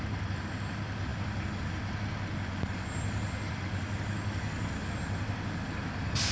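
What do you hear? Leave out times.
Indian Railways WAG-9 electric locomotive hauling a long freight train as it approaches.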